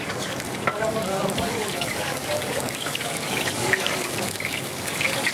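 Chapli kebab patties deep-frying in a large iron pan of hot oil, sizzling and crackling steadily.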